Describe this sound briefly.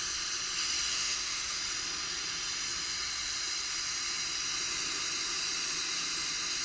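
Air-acetylene turbo torch being lit: a quick cluster of clicks.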